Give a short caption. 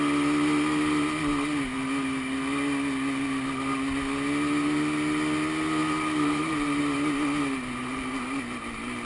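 Honda sport quad's engine running under throttle on sand.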